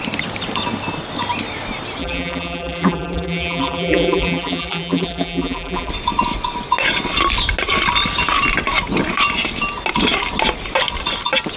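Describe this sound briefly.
Farmyard sounds: scattered metallic clinks like bells, with animal calls.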